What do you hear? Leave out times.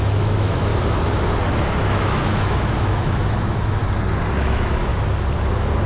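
Motorcycle engine running steadily at road speed, with road and wind noise on the microphone and a few small shifts in engine pitch.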